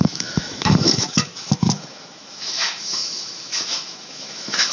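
Handling noise of a phone camera being moved and set down: a quick run of clicks and knocks in the first two seconds, then faint room hiss.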